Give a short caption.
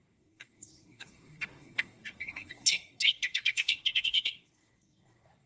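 Caged kecial kombo songbird singing.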